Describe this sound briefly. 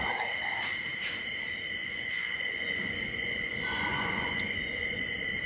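Crickets chirping in a steady, high-pitched night chorus.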